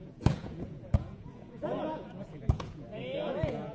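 Volleyball smacked by players' hands in an outdoor rally: three sharp hits, about half a second in, just over a second in and near three seconds in, with players' voices calling out between them.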